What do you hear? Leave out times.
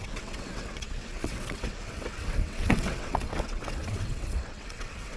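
Downhill mountain bike riding over a rough trail: a rumble of tyres on dirt and wind on the microphone, with scattered clicks and knocks from the bike.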